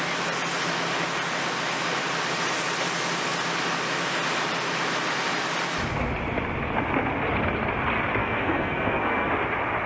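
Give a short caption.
Demolition by a Cat 336F long-front excavator, its hydraulic concrete crusher breaking up a building's upper floors amid a steady rushing noise.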